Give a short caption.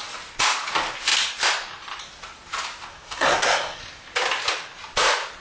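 Guns being handled and worked at close range.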